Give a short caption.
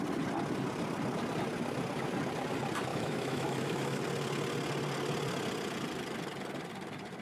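Steam traction engine at work pushing a road roller: steady mechanical running with rapid knocking and clanking.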